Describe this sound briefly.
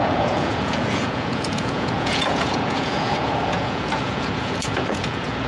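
Steady background rumble with a few sharp metallic clicks and clanks: a wrench and its long handle knocking on the truck's coolant filter as it is worked to break the filter loose.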